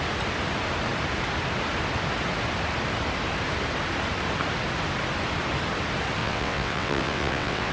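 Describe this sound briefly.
Steady rushing of a river.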